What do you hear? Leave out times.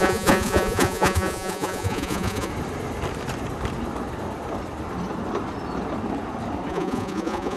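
Two narrow-gauge steam locomotives double-heading a train pulling away.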